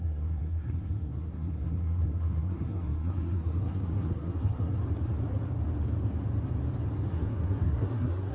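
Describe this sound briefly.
A pack of winged dirt-track sprint cars running together, their engines a dense, steady drone that grows steadily louder as the field comes around the turn toward the grandstand.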